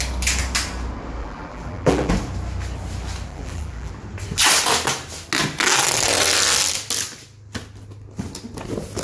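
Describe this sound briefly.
Packing noises from cardboard boxes and plastic bags of tea being handled: scattered knocks and rustles.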